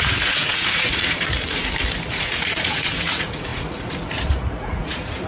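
Dry leaf litter crumbled between the hands: a dense crackling and crinkling, loudest at first and fading after about three and a half seconds.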